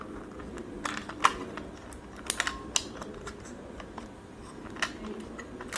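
Scattered small plastic clicks and taps as an action camera in its clear waterproof housing is turned over in the hands and its latch is fumbled at, with the case not yet opening.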